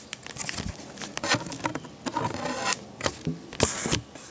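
Clear plastic sleeve of a proof coin crinkling and crackling under the fingers as it is handled, in a run of irregular crackles and small clicks.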